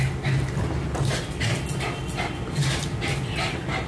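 A white pet dog making short, irregular sounds, a couple each second.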